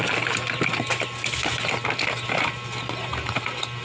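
Irregular clicks, taps and rustles of plastic dolls and their cardboard-and-plastic packaging being handled, over a steady low hum.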